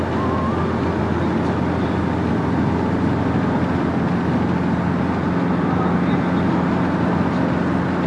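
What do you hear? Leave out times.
Steady road noise and engine hum inside a vehicle cruising at motorway speed.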